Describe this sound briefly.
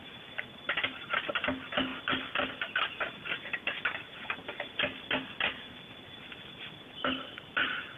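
Machete strokes on a green bamboo pole.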